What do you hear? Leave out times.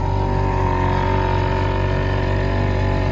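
1948 Evinrude Sportsman 1.5 hp two-stroke outboard motor running steadily under way with a steady hum.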